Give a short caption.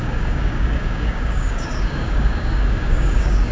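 Steady low outdoor rumble of city ambience.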